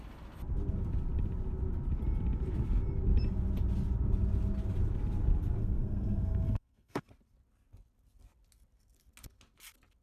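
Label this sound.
traffic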